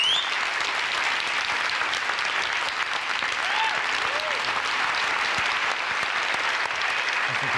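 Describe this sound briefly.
A large audience applauding steadily.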